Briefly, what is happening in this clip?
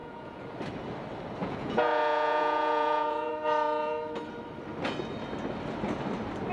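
Burlington Northern diesel locomotives rolling past with engines running and wheels clicking over rail joints.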